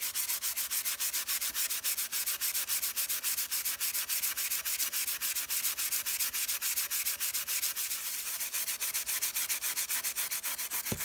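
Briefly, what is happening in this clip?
Sandpaper rubbed by hand in fast back-and-forth strokes over a cello's varnished wooden rib, levelling a raised glue repair.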